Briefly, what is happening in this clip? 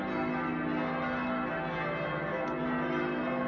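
Church bells of Giotto's Campanile ringing together in a continuous, overlapping peal, several bells of different pitch striking over and over without a pause.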